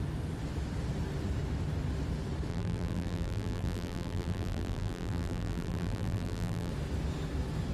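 Steady low rumble of city background noise, the kind made by distant traffic and building machinery, with a faint hum running through it.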